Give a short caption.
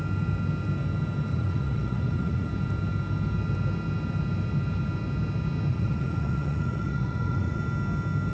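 Cabin noise of a high-wing turboprop airliner descending on approach: a steady low drone from the engines and propellers with several steady high whining tones over it.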